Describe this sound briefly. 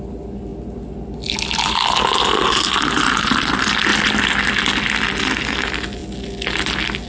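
Hot boiled milk poured from a steel saucepan into a drinking glass.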